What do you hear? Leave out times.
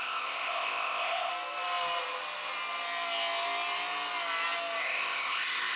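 Bosch GKS 185-LI cordless brushless circular saw with a Bosch Expert for Wood blade ripping a wooden beam lengthwise at full cutting depth.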